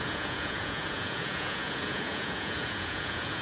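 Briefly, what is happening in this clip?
Dyson Supersonic hair dryer running, a strong steady rush of air with no change in pitch or level.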